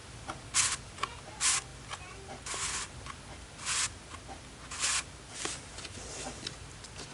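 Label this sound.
board book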